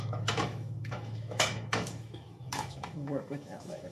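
A cast iron waffle iron being handled on the cast iron top of a wood cook stove: several separate light metal knocks and clanks spread over the few seconds, over a steady low hum.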